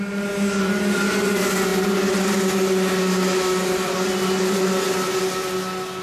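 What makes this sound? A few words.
go-kart engine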